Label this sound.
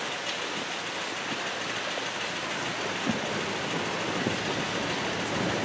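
train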